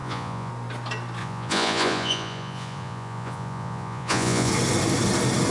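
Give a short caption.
Doall 1612-0 vertical bandsaw being shifted into its high speed range: a low steady hum with a few sharp knocks from the shift controls.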